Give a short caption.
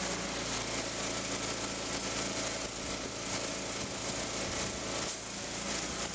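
Engine-driven air compressor running steadily, with air rushing down the hose into a large tractor tire being inflated to seat its bead on the rim.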